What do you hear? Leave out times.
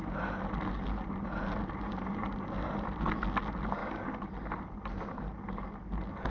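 Bicycle rolling fast over a rough dirt track, tyres crunching and the frame rattling.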